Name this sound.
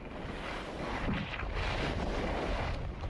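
skiing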